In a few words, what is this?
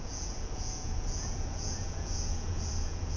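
insects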